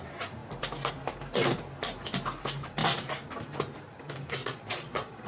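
Scissors snipping and crinkling at a stiff plastic blister pack, an irregular run of small clicks and crackles with a couple of sharper snaps. The plastic is hard to cut and the scissors are not getting through.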